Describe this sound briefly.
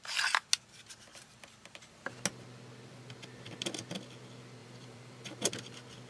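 Irregular small clicks, taps and scrapes of a metal tool and hard plastic as a handheld two-way radio is taken apart by hand.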